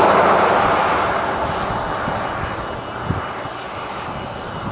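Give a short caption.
A vehicle passing on the highway.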